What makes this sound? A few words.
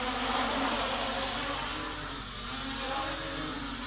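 quadcopter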